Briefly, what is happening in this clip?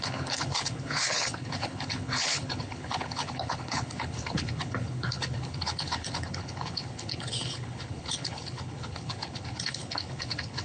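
Close-up eating sounds: chewing and slurping cream pasta noodles, with many small clicks of wooden chopsticks and a spoon against a ceramic bowl.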